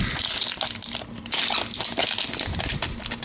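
Foil trading-card pack wrapper crinkling as it is handled and opened, a dense run of crackles.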